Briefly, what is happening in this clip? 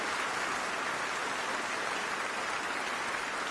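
Audience applauding.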